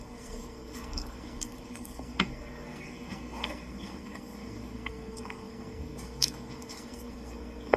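Close-up chewing and wet mouth sounds of someone eating a soft rice dish in sauce, with a wooden spoon scraping against a plate. Two sharper clicks stand out, one about two seconds in and one near the end.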